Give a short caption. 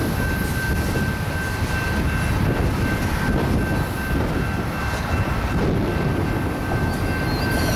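Double-stack container train rolling past.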